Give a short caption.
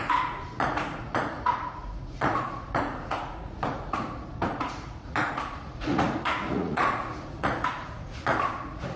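Table tennis rally.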